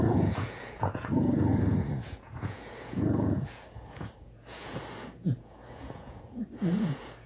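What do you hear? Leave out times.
Dog growling playfully during rough play with a toy and a person's hand.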